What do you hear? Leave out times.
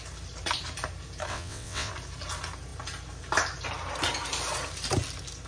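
Kitchen handling sounds: scattered clicks and clatters of dishes and food packaging, over a steady low hum and the faint hiss of meat frying in a cast iron skillet.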